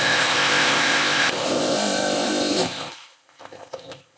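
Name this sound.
jigsaw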